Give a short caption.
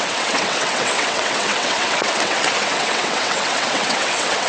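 Steady rain falling, a fine patter of raindrops.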